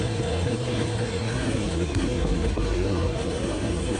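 Steady low background hum with a faint constant tone, and a few light ticks around the middle.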